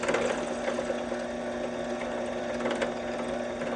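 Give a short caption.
Ryobi benchtop drill press running steadily as its bit drills a small hole into a steel inner tie rod end.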